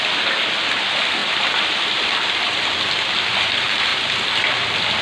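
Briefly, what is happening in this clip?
Running water, a steady splashing rush with faint scattered drips and ticks through it.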